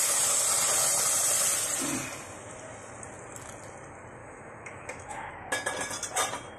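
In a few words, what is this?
sizzling pan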